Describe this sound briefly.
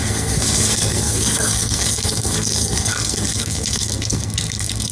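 Dogs panting and moving about over a steady low hum, with a few short knocks.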